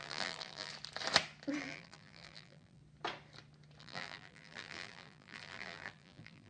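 Clear plastic packaging crinkling and rustling in irregular bursts as a squishy toy is unwrapped and pulled out of its bag, with a sharp snap about a second in.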